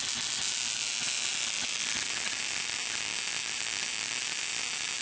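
Relay-buzzer ignition coil driver running: the relay chattering as it pulses an automotive ignition coil, which fires a continuous rapid stream of high-voltage sparks across a brass spark gap. It makes a steady, high-pitched sizzling crackle that cuts off suddenly at the end. The relay contacts are arcing hard; that much wear, the builder reckons, will burn them out in an hour or two.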